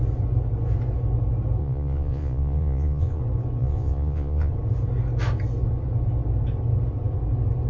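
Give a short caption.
A steady low hum.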